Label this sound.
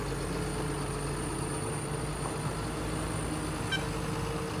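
tractor engine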